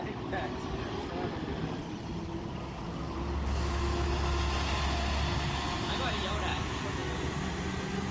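Diesel motor coach driving past close by, its low engine rumble building to its loudest about four seconds in as it passes, then fading as it pulls away.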